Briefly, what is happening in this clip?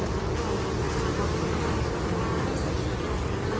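Honeybees buzzing: a faint, steady hum.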